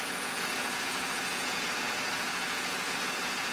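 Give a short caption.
Milling machine cutting across the flange face of an old cast-iron turbo manifold, spindle and cutter running steadily as the table feeds the part along. The pass is facing the warped flange flat.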